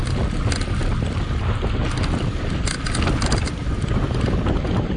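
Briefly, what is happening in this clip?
Wind buffeting the microphone of a camera on a mountain bike ridden at speed, with frequent small clicks and rattles from the bike over rough ground.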